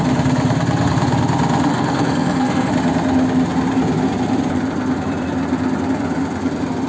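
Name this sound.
hydraulic shear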